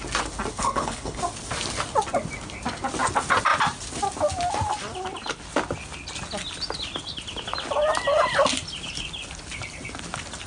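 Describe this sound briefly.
Domestic hens clucking and squawking.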